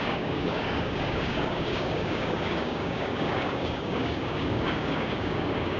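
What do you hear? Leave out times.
Jet airliner engines at takeoff power. An MD-80-series jet with rear-mounted engines climbs away.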